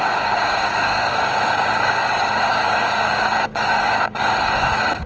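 Steady static hiss with a faint buzz from a portable black-and-white TV's speaker, tuned between stations with no signal coming in. It drops out twice for an instant near the end, then cuts off sharply about five seconds in.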